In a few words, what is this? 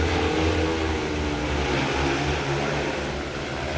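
drone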